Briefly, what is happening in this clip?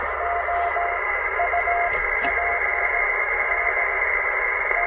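Morse code on a Penntek TR45L CW transceiver.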